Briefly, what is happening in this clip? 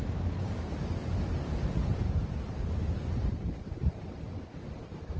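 Steady rush of a flowing river.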